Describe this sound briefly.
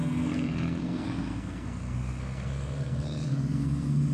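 Cars driving past one after another, Fiat 500 Abarths with their turbocharged 1.4-litre four-cylinder engines among them. Each engine revs up and changes gear as it pulls away, in repeated rising sweeps.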